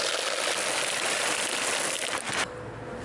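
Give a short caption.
Dry cat food kibble pouring from a large plastic sack into a plastic bucket.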